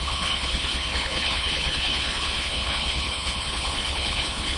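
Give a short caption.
Horizontal band sawmill running steadily: an unbroken low drone with a steady high tone above it.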